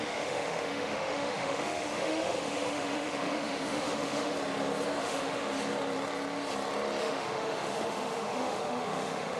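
Diesel four-wheel-drive pickup pulling truck running loud and hard under load as it drags a weight-transfer sled, black smoke pouring from its stack. The engine note holds steady, wavering slightly in pitch.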